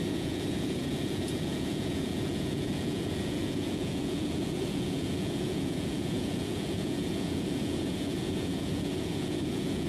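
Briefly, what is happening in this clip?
Airbus A321 cabin noise during the climb: a steady roar of engines and rushing air, even throughout, with a faint high hum over it.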